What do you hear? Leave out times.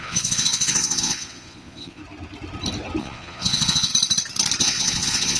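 Pneumatic jackhammer breaking up concrete, in two bursts of rapid hammering.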